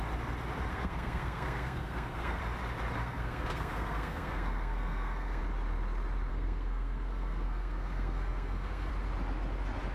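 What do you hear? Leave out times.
Heavy diesel truck engine running steadily at low revs while the bitrem rig manoeuvres slowly. Its low note shifts slightly now and then.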